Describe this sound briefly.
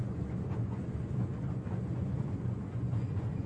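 Museum toy train running, heard from aboard: a steady low rumble with clicks of the wheels over the rail joints.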